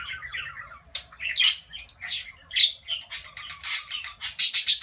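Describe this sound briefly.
Budgerigars chattering and warbling.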